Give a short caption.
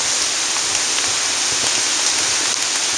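Hurricane-driven surf washing over the dunes.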